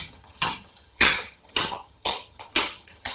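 A steady series of sharp slaps, about two a second, eight in all.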